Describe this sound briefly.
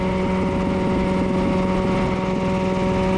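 Mirocopter SCH-2A ultralight coaxial helicopter in cruise flight, its engine and rotors running at a steady, unchanging pitch, heard from the open seat.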